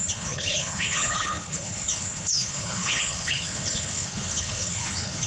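Black-naped oriole calling in forest: a scatter of short chirps and whistles, with a quick run of notes about a second in and one loud, sharp downward-sweeping note about two and a half seconds in, over a steady high-pitched tone.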